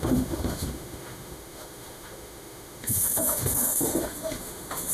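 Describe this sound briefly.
Kittens tussling on a carpeted floor.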